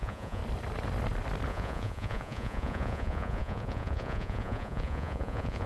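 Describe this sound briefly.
Motorcycle being ridden along a road, its engine running under wind noise buffeting the microphone.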